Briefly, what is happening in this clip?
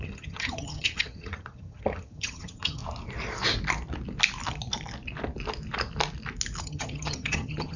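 A person chewing and biting food close to the microphone, with many short crunchy and wet clicks throughout.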